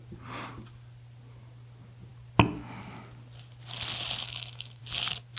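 Rotted foam speaker surround being picked and torn off the rim of a subwoofer's cone and basket, in short scratchy tearing and crumbling bursts, mostly in the second half. The foam has deteriorated and comes apart in pieces. A sharp knock about two and a half seconds in, over a steady low hum.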